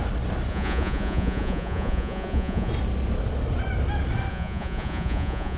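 Steady rumble of wind and road noise from riding in a moving vehicle, with a rooster crowing briefly about four seconds in.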